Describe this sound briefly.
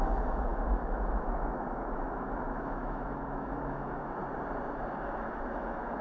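Car driving on city streets.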